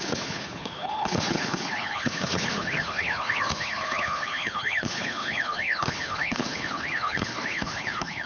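Fireworks display: a rapid run of sharp bangs and cracks from bursting shells, with a few whistling glides. Through it, from about a second in, an alarm wails, rising and falling about twice a second.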